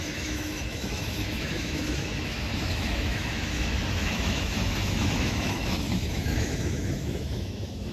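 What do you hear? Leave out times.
Freight cars of a long mixed manifest train rolling past at speed: a steady rumble of steel wheels on rail, with clickety-clack over the rail joints and a faint high ring from the wheels.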